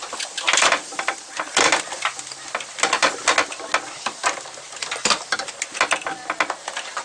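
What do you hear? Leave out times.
VW Corrado engine-bay wiring harness being worked by hand.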